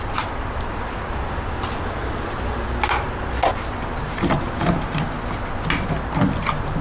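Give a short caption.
Wooden spoon stirring a thick red chili seasoning paste in a stainless steel bowl.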